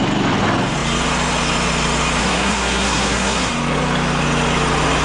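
Gasoline engine of an EZ Boardwalk 40 bandsaw mill running, with the blade drive engaged. It picks up over the first second, then runs at a steady pitch.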